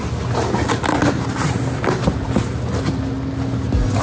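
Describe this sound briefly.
Packaged school supplies being handled and unpacked at a desk: packaging rustling.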